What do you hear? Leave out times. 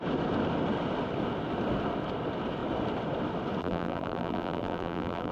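Whitewater rapids rushing and splashing around a kayak, picked up by a GoPro on the paddler.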